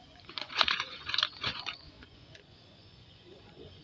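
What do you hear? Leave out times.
Cooking fire crackling: scattered sharp pops and clicks.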